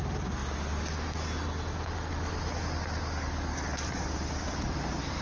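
Car engine and road noise as a steady low drone in traffic, holding an even pitch rather than accelerating, with a few faint clicks.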